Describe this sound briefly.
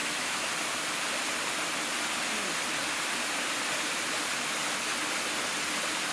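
Steady rush and hiss of a small waterfall and the shallow mountain stream below it, water running over rocks and gravel without a break.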